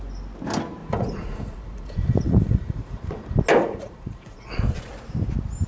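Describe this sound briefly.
Opening the hood of a Datsun 280ZX: the release under the dash is pulled and the hood unlatched and raised, with scattered clicks and knocks.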